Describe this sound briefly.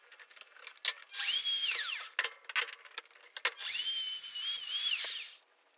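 Ryobi 1600 W plunge router cutting chambers into a wooden guitar body.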